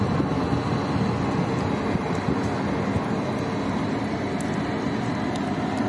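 Steady, even noise, mostly low-pitched, with a faint thin high tone over it.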